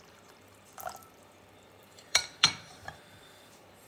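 Two sharp taps or clinks about a third of a second apart, with a fainter one just after, over a low steady room hum.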